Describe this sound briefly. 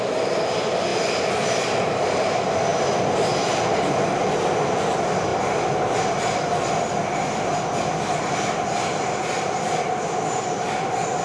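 Passenger-cabin noise of a Chinese-built MTR metro train (A359/A360) running in a tunnel: a steady loud rumble of wheels on rail.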